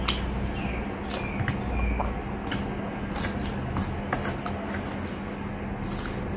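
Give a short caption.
Scattered soft clicks and crackles of eating crisp fried sweet potato: chewing, and fingers picking at and breaking pieces on a plate.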